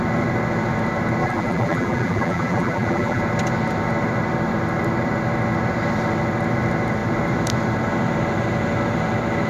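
Badly worn wheel bearing howling, heard inside a moving car's cabin over road noise: a loud, steady howl from a bearing in its last stage just before grinding.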